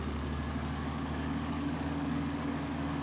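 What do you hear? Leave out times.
Caterpillar 375L hydraulic excavator's diesel engine running steadily at working speed while it digs and loads.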